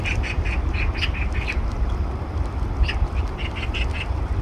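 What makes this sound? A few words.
water bird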